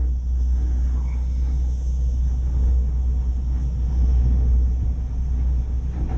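Steady low rumble inside a moving cable-car gondola as it rides the cable uphill.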